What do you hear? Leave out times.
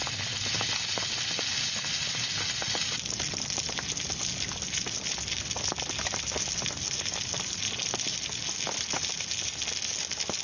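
Food sizzling in a cast iron skillet on a wood stove: a steady frying hiss with scattered small pops.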